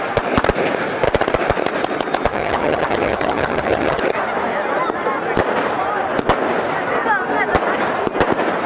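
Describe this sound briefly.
Fireworks going off without a break: a dense, continuous crackle of many rapid small bangs.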